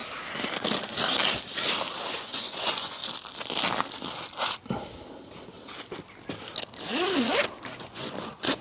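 The PVC cover bag of a vehicle side awning being unzipped and handled: a series of short zipper rasps, with stiff plastic crinkling and scraping.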